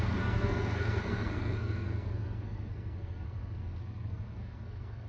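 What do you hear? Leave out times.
GBRf Class 69 diesel-electric locomotive 69004.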